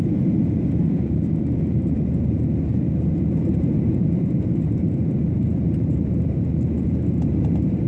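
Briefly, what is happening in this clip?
Steady, loud cabin drone of a jet airliner in flight, heard from a window seat: engine noise and rushing air.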